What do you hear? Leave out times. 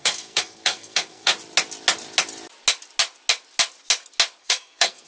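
Hand hammer striking red-hot steel on a post anvil while forging a cleaver blade.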